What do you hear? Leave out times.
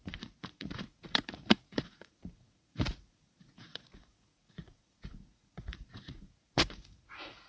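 Handling noise on a phone's microphone: irregular taps, knocks and small thumps.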